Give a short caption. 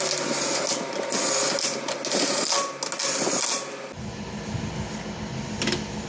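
Cordless impact wrench running on a car's wheel nuts: sharp mechanical clatter from its hammering, repeated in short bursts.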